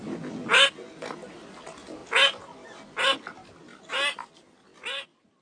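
Five short, harsh animal calls, one about every second, over a faint background murmur; the sound cuts off abruptly shortly before the end.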